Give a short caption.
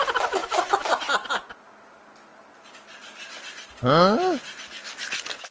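Electric flopping-fish cat toy, a plush fish flapping its tail and slapping the floor in rapid, irregular strokes.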